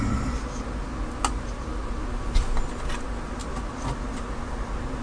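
A few faint, scattered clicks of small ceramic DRAM chips being picked up and pressed into their sockets on a circuit board.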